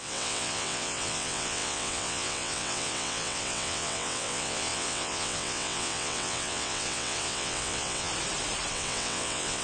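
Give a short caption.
Heavy monsoon rain pouring steadily onto roads and open pavement, a dense even hiss.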